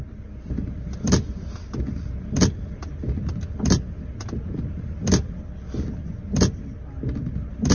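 Inside a car with the engine idling, a low steady rumble, while a sharp click repeats about every second and a quarter.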